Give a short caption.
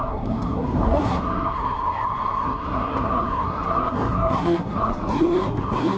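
Modified single-turbo RB26DETT straight-six of a Nissan Skyline GT-R R32 N1, heard from inside the cabin, pulling hard, its pitch rising and falling as the car slides through a bend.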